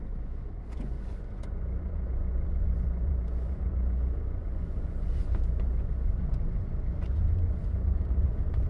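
Car engine heard from inside the cabin as the car pulls away and drives on: a steady low hum that grows louder about one and a half seconds in.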